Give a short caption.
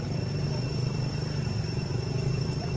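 Outdoor ambience: a steady low hum under a continuous high insect drone.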